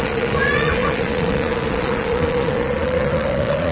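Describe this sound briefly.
Road traffic.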